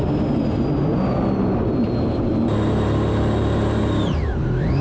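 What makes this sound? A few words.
jet ski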